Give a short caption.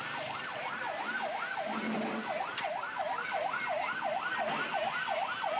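Rapid yelp siren of a security escort vehicle.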